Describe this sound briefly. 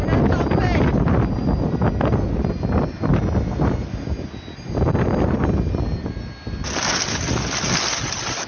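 Strong, gusty wind buffeting the microphone.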